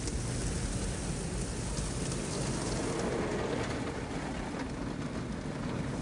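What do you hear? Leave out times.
Automatic car wash heard from inside the car: water spraying and wash strips beating over the windshield and body, a steady rushing noise like heavy rain.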